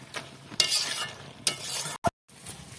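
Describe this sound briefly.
Flat metal spatula scraping and stirring a thick vegetable mash in a metal kadai, in irregular strokes over a faint sizzle.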